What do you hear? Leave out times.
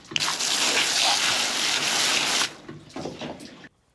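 Hose water spray hitting a fish and a stainless steel bench, blasting off loosened scales.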